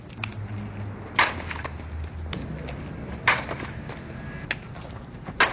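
Softball bat striking softballs: three sharp cracks about two seconds apart, on slap-hitting swings.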